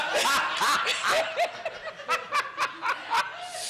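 A congregation laughing, several voices overlapping, loudest at first and dying away towards the end.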